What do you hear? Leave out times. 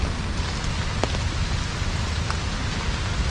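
Light rain falling, a steady hiss with scattered drops ticking at irregular moments, over a low steady rumble.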